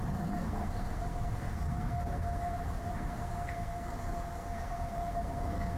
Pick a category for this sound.
Soundscapes > Nature